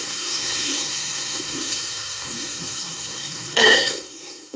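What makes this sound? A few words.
frying pan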